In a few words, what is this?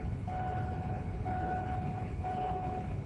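crossing alarm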